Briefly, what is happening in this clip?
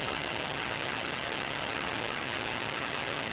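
Stahl KC66 buckle-and-knife paper folding machine running, giving a steady, even rushing noise with no distinct beat.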